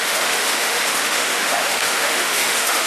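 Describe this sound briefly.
Steady rain falling on open water: a dense, even hiss speckled with the ticks of individual drops, a few of them louder.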